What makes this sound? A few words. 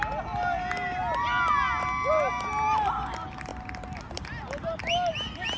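cheering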